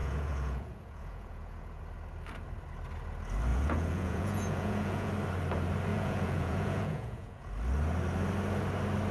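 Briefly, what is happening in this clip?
CASE 1150E crawler dozer's diesel engine working as it pushes up pine stumps, its steady note swelling under load and easing off several times as the blade bears on and backs off.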